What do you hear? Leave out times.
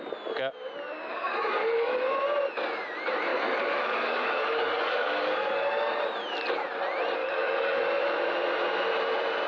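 Rally car engine heard from inside the cabin, accelerating hard through the gears: after a quieter start.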